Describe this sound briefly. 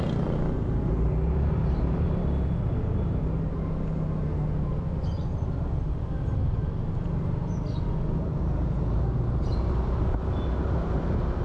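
Motorcycle running under way through town traffic, with steady engine and road noise and a vehicle horn tooting.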